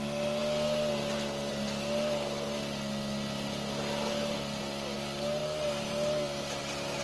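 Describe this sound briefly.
Motor of a home-built mini crawler excavator running steadily, with a pitch that wavers slightly now and then as the arm, bucket and tracks are worked.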